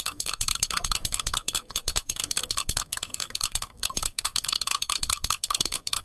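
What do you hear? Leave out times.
A metal spoon beaten fast against the inside of a glass mug, a quick, unbroken run of clinks and scrapes, as instant coffee, sugar and a splash of milk are whipped into a frothy paste.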